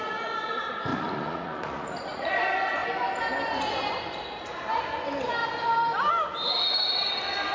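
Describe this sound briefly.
Handball game in a large, echoing sports hall: voices shouting and calling out over the handball bouncing on the wooden floor.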